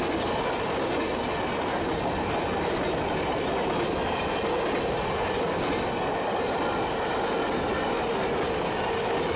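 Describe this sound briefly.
Covered hopper cars of a long freight train rolling past at a steady speed, steel wheels clacking over the rail joints, with the crossing's mechanical bell ringing over the rumble.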